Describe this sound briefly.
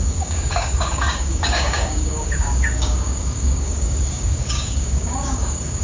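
A steady high-pitched drone of insects.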